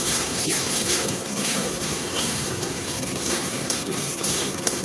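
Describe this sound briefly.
Chopped tomato, capsicum and onion sizzling in oil in a metal kadhai while a metal spatula stirs them, scraping and clicking against the pan now and then.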